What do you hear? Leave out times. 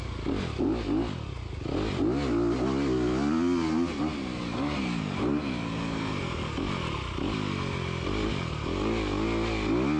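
Dirt bike engine being ridden hard, its pitch rising and falling over and over as the throttle is opened and closed, with a couple of brief drops where it is shut off.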